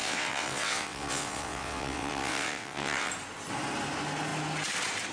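Armoured vehicle's engine running, with loud cracking and crashing of breaking glass and metal as a window grille is pulled from a wall, in several surges.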